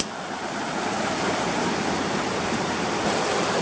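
River water flowing steadily, a constant rushing noise, with a single sharp click near the start.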